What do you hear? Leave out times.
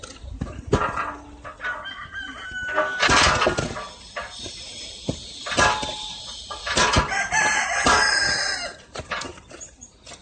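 A homemade spring-loaded lever wood splitter's blade comes down on firewood blocks, giving a series of sharp cracks and knocks as the wood splits.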